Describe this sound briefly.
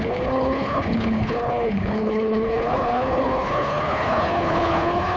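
Dwarf car's motorcycle engine at racing speed, heard on board.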